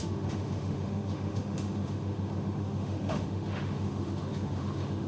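A few light clicks and knocks of household items being handled and set down, over a steady low hum.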